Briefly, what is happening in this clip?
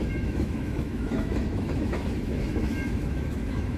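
Freight cars of a manifest train rolling past (boxcars, covered hoppers and tank cars): a steady rumble of steel wheels on rail with clickety-clack over the joints.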